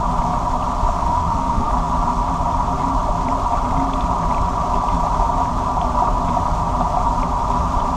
some kind of little dam with water falling down. recorded with small omnis and LOM geophone on the construction of the dam